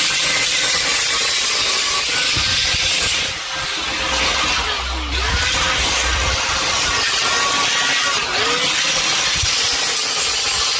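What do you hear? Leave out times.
Parkside PWS 125 E4 angle grinder with a sanding disc worked across a rusty steel bar: a steady rasping hiss of abrasion with small dips as the pressure changes.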